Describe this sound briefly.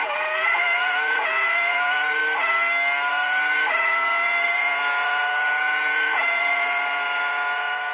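Ferrari Formula One V10 engine at full throttle, revs climbing and stepping down through a quick run of upshifts.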